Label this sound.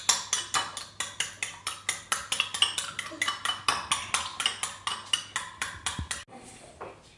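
spoon and bowl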